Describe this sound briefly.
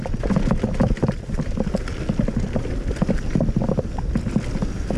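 Cross-country mountain bike descending a rough dirt singletrack at speed. Tyres rumble over the ground and the bike rattles, with frequent sharp knocks as it hits roots and stones.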